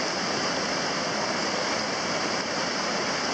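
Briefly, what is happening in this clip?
River rapids rushing over rocks: a steady, even roar of white water.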